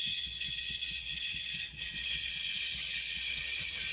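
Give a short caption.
Ghee sizzling in a heated, empty metal pot just after being poured in: a steady hiss that starts suddenly and holds even.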